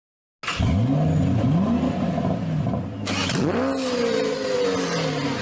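Car engine revving, its pitch rising and falling, starting abruptly about half a second in; another sharp rev swells about three and a half seconds in.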